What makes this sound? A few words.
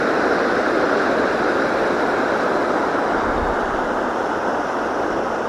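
weir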